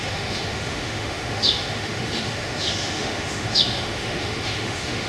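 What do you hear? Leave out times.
Songbirds calling.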